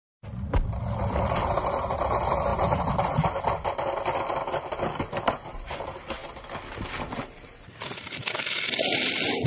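Skateboard wheels rolling over rough concrete, a steady rumble with scattered clicks and knocks as the rider falls and the board runs on, turning to a hissier scrape near the end.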